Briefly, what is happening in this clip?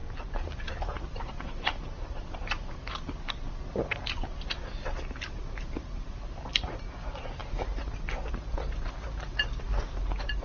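Close-miked eating: a person bites into and chews small thin-skinned steamed buns soaked in chili oil, with frequent, irregular wet smacks and mouth clicks over a steady low hum.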